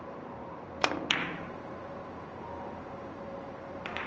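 Carom billiard cue striking the cue ball with a sharp click, followed about a quarter-second later by a second bright click of ivory-hard resin balls colliding on a three-cushion table.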